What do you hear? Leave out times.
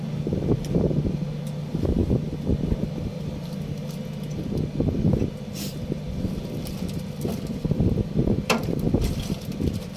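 Steady low machinery hum, its tone swelling and easing at times, with wind on the microphone and scattered light knocks and clicks.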